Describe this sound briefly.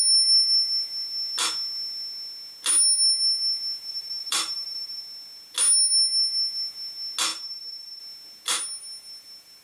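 Mechanical pyramid metronome ticking at 40 beats per minute.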